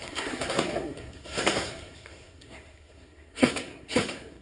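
Scuffling footsteps and gear rustling over a rubble-strewn floor. Near the end come two sharp knocks about half a second apart.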